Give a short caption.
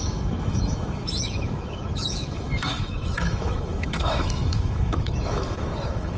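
Stunt scooter wheels rolling over concrete.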